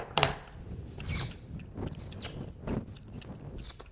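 A cat lapping milk from a small bowl: irregular wet smacks and slurps, one or two a second.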